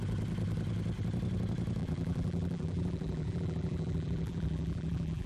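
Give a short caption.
2018 Triumph Bobber's 1200 cc parallel-twin engine idling through newly fitted Vance & Hines slip-on mufflers.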